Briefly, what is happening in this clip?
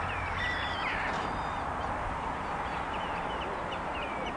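Outdoor ambience.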